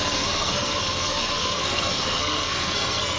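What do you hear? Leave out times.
Homemade band sawmill running steadily, its band blade sawing along a long mahogany log with a constant machine drone and no pauses.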